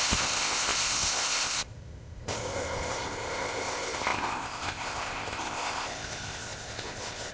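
Wire-feed (MIG) welding arc crackling and hissing as a bead is laid on steel, stopping for under a second about one and a half seconds in and then running again for about five seconds. A few sharp clicks follow near the end as the gun is lifted.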